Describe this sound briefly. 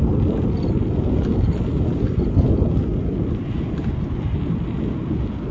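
Wind buffeting the microphone on a moving bicycle: a steady, low, toneless noise.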